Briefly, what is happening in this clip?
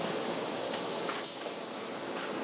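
Uniloy blow molding machine running: a loud, steady machine noise.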